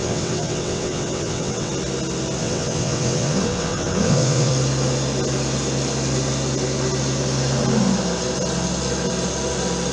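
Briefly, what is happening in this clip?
A homebuilt CNC router's 775 DC-motor spindle runs steadily while its small three-flute cutter mills a step into plywood.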